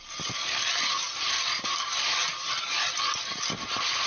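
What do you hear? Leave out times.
Hand-cranked ice auger boring into lake ice.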